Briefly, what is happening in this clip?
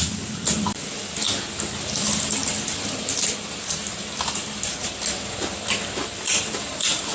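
Chewing and picking at a crispy fried chicken drumstick: irregular sharp crunches and wet mouth clicks.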